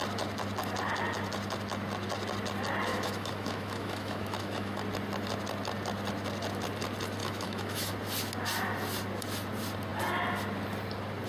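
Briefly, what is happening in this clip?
Kittens scampering and scratching on a woven floor mat, with bursts of small clicks and rubbing and a few short high-pitched calls, over a steady low hum.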